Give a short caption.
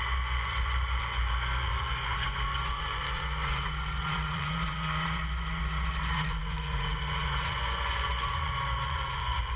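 Open-cockpit track car's engine running at speed around a circuit, its pitch rising and falling slowly, under heavy wind noise buffeting the microphone.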